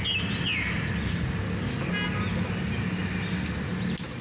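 Small birds chirping in short, repeated calls over a steady low background hum, with one sharp click near the end.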